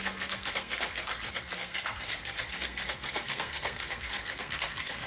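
Ice rattling inside a metal cobbler cocktail shaker that is being shaken hard by hand, a fast, dense, continuous clatter, as a cocktail is mixed over ice.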